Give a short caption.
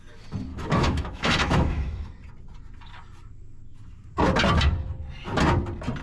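Metal clunks and scrapes as an old radiator is worked loose and lifted out of a 1979 Ford F-150's engine bay. There are several sharp knocks.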